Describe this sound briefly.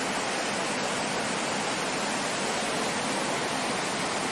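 Breaking ocean surf, heard as a steady, even rush of noise.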